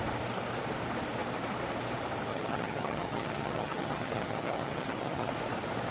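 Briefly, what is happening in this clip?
Steady rushing of running water, even throughout, with a faint low hum beneath it.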